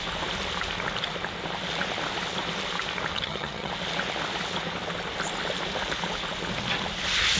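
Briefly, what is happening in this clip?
Braising meat and sauce sizzling and bubbling steadily in a cast-iron cauldron.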